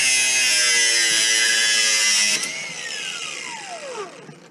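Handheld power tool running at full speed, a steady whine under a loud harsh hiss. About two and a half seconds in it is released and winds down with a long falling whine.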